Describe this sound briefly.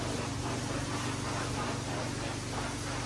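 Carwash machinery running steadily: a low, even hum under a broad hiss.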